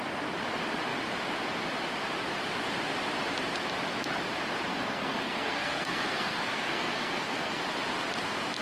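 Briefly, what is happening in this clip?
Ocean surf breaking along the shore: a steady, even rush of waves.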